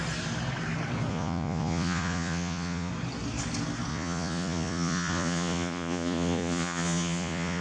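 A steady engine drone with a low hum, swelling a few times and loudest about six and a half seconds in, then fading.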